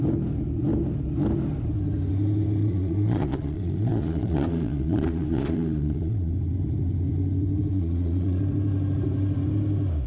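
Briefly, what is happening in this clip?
GM 5.7 L Vortec small-block V8 running steadily on an engine stand through short open exhaust pipes, with scattered sharp cracks.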